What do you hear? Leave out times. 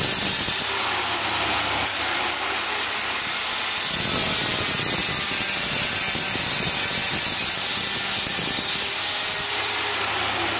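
Handheld electric tile cutter running at full speed and cutting lengthwise through a tile strip along a marked line: a loud, steady high whine over the grinding of the blade in the tile.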